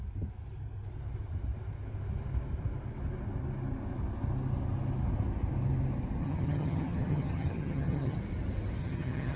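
Yellow overhead-line maintenance railcar passing close by, a steady low rumble of its running gear and engine on the track. Toward the end a red regional multiple-unit passenger train passes on the far track, and the rushing noise swells.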